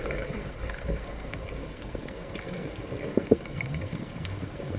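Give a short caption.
Water heard through a camera filming underwater: a muffled, noisy wash of moving and bubbling water with a few sharp pops.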